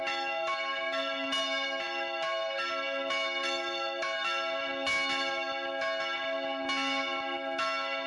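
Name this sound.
church bell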